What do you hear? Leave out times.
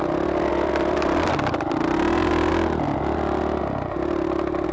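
Dirt bike engine running on a trail ride, the throttle opening and closing, with knocks and rattles from the bike over rough ground.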